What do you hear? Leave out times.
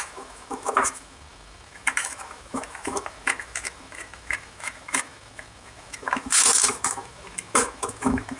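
Scattered clicks, taps and rustles of a subwoofer's amplifier circuit board and plastic jack panel being handled and moved about.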